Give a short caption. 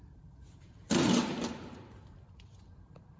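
A hand crimping tool and butt connectors handled with small clicks, and three sharp metallic clacks with a brief ring.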